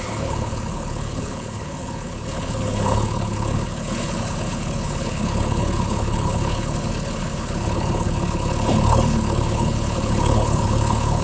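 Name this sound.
truck engine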